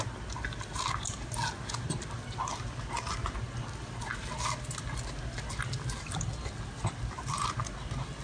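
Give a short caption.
Dachshund nibbling kernels off a cooked corn cob: many small, crisp crunching bites and chewing at an irregular pace, over a faint low hum.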